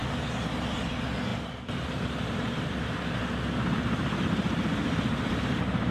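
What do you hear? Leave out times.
Sikorsky-Boeing SB-1 Defiant coaxial-rotor helicopter flying, its rotors making a loud, steady, fast beat.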